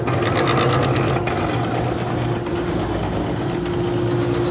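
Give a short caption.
Vemag HP10C double-screw vacuum stuffer running empty with its hopper feed auger turning: a steady machine drone with a steady hum.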